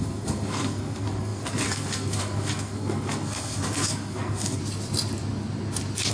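Irregular light clicks and rustles, with one sharper click near the end, over a steady low electrical hum.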